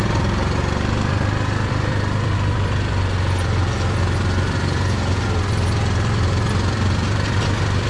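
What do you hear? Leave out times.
A small vehicle's engine running at a steady speed as it drives along, a constant low hum with no change in pitch.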